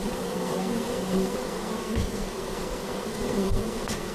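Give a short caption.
Honeybees buzzing at the hive entrance: a dense, steady hum of many bees, with individual bees flying in close past the microphone. Irregular low rumbles and a few sharp clicks break through.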